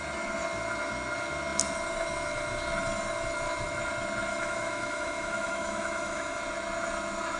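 Electric vertical slow (auger) juicer running: a steady motor whine with an uneven low grinding beneath it as it crushes fruit and juice flows from the spout.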